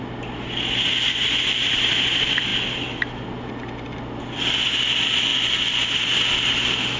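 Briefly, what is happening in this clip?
Two homemade rain sticks, made from discarded materials, tipped end over end again and again.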